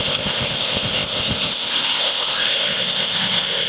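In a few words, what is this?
vacuum cleaner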